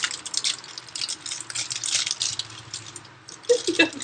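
Candy wrappers crinkling and crackling as they are unwrapped by hand, a quick irregular run of small crackles, with a short vocal sound near the end.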